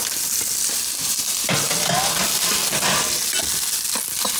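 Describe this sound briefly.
Onions sizzling in a frying pan, a steady hiss.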